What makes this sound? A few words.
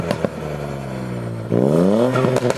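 car exhaust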